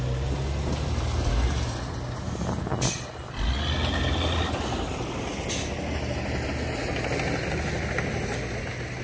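Loaded dump truck's diesel engine running steadily under load as it crawls over a dirt heap, with two short hisses of air a little under three seconds in and again about five seconds in.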